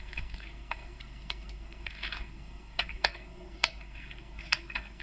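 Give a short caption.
Computer keyboard typing: irregular keystroke clicks, some in quick runs, as code is entered.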